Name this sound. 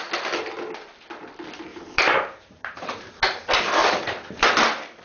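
vacuum cleaner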